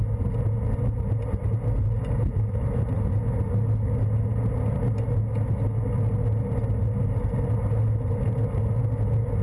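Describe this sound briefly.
Steady, loud low rumble and hum of riding noise picked up by a handlebar-mounted GoPro Hero 2 on a moving bicycle, with motor traffic running alongside. It holds even throughout, with no sharp sounds standing out.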